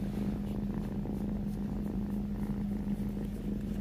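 Kitten purring steadily while its belly is rubbed, with a steady low hum underneath.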